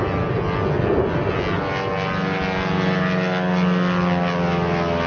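A twin radial-engine Beechcraft 18 flies past with its engines and propellers droning. About two seconds in the drone becomes a clearer pitched hum, and its pitch sinks slightly as the plane goes by.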